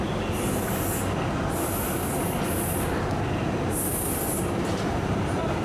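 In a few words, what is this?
ambient noise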